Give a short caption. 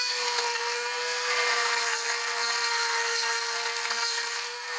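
Handheld rotary tool running at high speed, boring a hole through the plastic case of a 2.4 GHz transmitter module.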